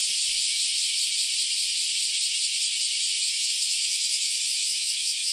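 Loud, steady chorus of cicadas: a dense, high-pitched buzzing with no break.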